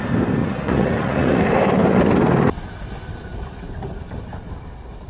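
Helicopter rotor and engine noise that swells louder for about two and a half seconds, then cuts off abruptly to a quieter, steady rumble from a CH-47 Chinook's turning rotors.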